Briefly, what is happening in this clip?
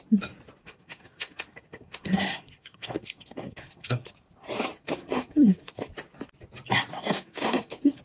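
Eating noodle soup with chopsticks: slurping and chewing, with many small clicks of chopsticks against ceramic bowls and a few short mouth sounds.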